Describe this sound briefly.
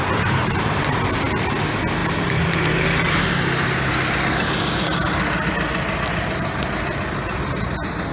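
Road traffic going by on a town street.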